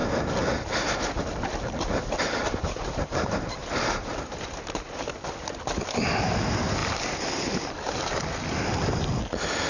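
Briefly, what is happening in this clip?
Brush being cleared by hand off a dirt trail: branches and dry undergrowth rustling, scraping and crackling irregularly as they are dragged aside.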